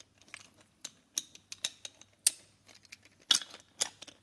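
Wooden toy train engine and tender clicking and clacking against wooden track as they are handled, set on the rails and pushed together. Irregular sharp taps, the loudest about three and a half seconds in.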